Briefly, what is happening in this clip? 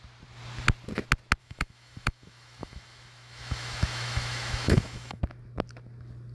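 A dozen or so irregular sharp taps on a phone touchscreen, some in quick runs, over a steady low hum.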